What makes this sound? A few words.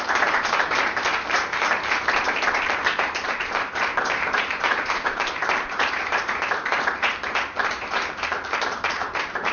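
applause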